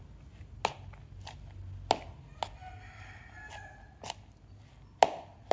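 Metal spoon clinking and knocking against the side of a bowl while stirring sticky flattened rice with mung beans and coconut: a scattered series of about seven sharp clicks, the loudest a little past five seconds.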